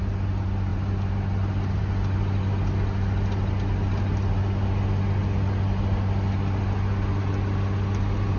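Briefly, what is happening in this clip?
Mercedes-Benz 1113 truck's turbocharged six-cylinder diesel engine running steadily under way, heard from inside the cab as a loud, even low drone. The turbo has a comb (pente) fitted in its intake.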